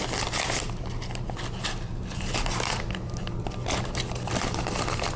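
Thin plastic bags crinkling and rustling in irregular bursts as hands push a drill pen and tweezers into a small clear baggie and fold the plastic toolkit bag.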